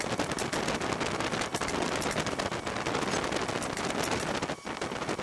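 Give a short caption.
Pneumatic nail gun firing several nails into wooden slats, sharp clicks at irregular intervals over a loud steady rushing noise.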